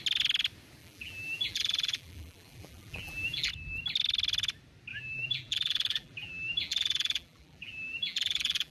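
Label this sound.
prinia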